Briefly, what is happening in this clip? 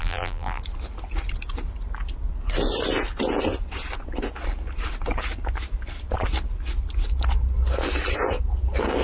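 Close-miked eating of watermelon: a metal spoon scooping the flesh, with wet, crunchy bites and chewing.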